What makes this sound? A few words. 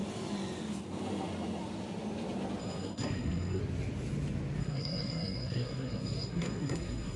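traffic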